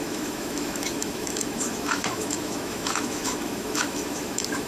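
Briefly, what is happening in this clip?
Cockatiels eating from their food cups: irregular quick clicks and small taps of beaks cracking and picking at seed, over a steady hum.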